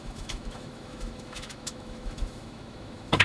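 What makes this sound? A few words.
pool balls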